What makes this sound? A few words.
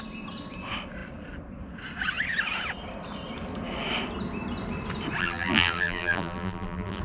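birds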